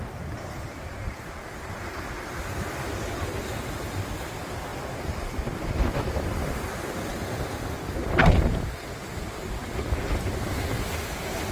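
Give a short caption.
Wind buffeting the microphone over the steady wash of surf on a rocky shore.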